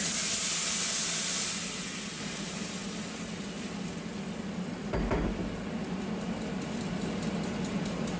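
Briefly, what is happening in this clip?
Strained tomato purée poured into a hot clay cazuela on a gas burner.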